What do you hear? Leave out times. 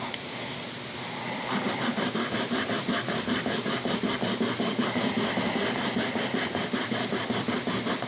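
Pencil shading on paper.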